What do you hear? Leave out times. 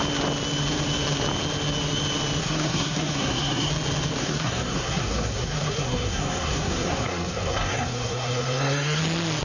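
Multirotor drone's electric motors and propellers buzzing in flight, heard from the camera mounted on the drone, with wind noise.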